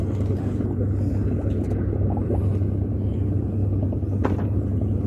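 Steady low engine hum, with two faint short clicks near the end.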